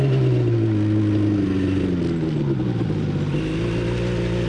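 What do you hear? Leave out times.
ATV engine running under way.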